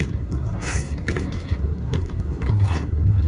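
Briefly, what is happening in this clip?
Close-up eating sounds.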